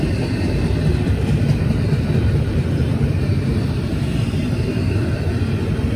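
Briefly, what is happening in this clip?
Double-stack intermodal freight train rolling past at close range: a steady rumble of the well cars on the rails.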